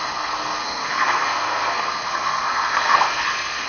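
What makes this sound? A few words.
sea waves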